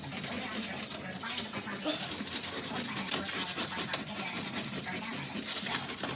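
Pumice scouring stick scrubbing rapidly back and forth on a glass-ceramic electric stovetop, a continuous scraping made of quick repeated strokes as it grinds off burnt-on carbon build-up. A single sharp click comes about three seconds in.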